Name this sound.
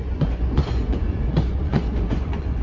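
train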